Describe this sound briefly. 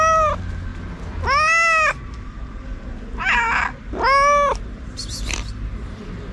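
Street cats meowing.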